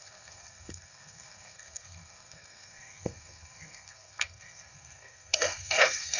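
Sliced onions, tomatoes, capsicum and green chillies sautéing in oil in a heavy black cooking pot, with a faint steady sizzle and a few light clicks. About five seconds in, a metal spoon starts stirring the vegetables, scraping against the pot in quick, louder strokes.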